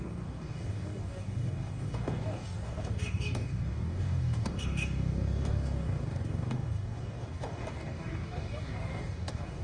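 Road traffic running close by, its low rumble swelling in the middle, with two short horn toots about a second and a half apart. A few sharp knocks of bricks being pulled loose from a brick wall by hand.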